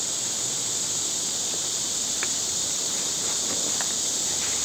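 Steady high-pitched chorus of insects in late-summer woods, with a couple of faint ticks about halfway through and near the end.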